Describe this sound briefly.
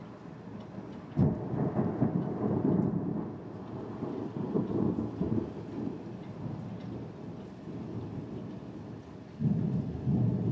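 Thunder: a low rumble builds.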